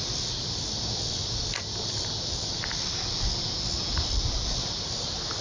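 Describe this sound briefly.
A steady, high-pitched insect chorus of crickets and similar insects.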